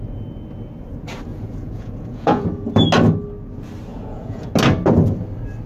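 Heavy metal door of a wood-fired bread oven being swung open and shut: a light knock about a second in, then loud metal clanks at about two and a half and three seconds and again near five seconds.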